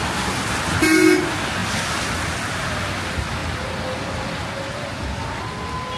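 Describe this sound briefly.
Traffic passing on a wet city street.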